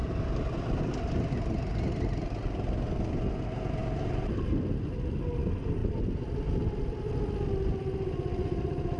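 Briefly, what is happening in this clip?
Go-kart's small engine running hard, heard from the driver's seat.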